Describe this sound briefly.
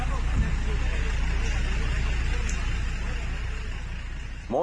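Road traffic in field audio.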